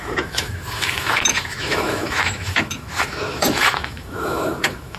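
Hand tools and metal parts clicking and clinking in a car's front suspension as a mechanic works on it while replacing the anti-roll (stabiliser) bar bushings. An irregular series of light sharp clicks, the loudest about three seconds in.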